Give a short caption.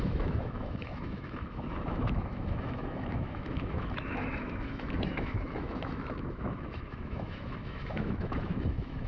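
Wind rushing over an action camera's microphone as a mountain bike rides down a wet trail, with many sharp knocks and rattles from the bike over rough ground.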